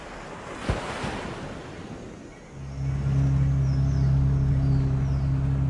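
Sea water washing and wind on the microphone, swelling briefly about half a second in. About two and a half seconds in, a louder steady low drone comes in and holds.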